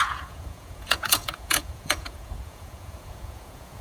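A sharp crack right at the start with a short ringing tail: a pellet from the BSA R10 Mk2 air rifle striking the target board. It is followed about a second later by a quick run of five or six small mechanical clicks as the rifle's action is cycled to load the next pellet.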